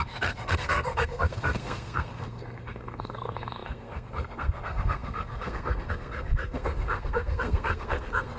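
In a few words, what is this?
dog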